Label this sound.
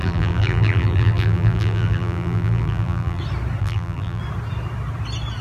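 engine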